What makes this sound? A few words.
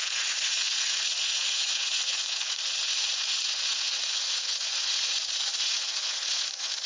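welding arc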